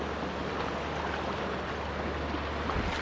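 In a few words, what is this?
river water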